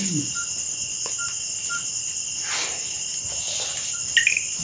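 Crickets chirping in a steady, continuous drone.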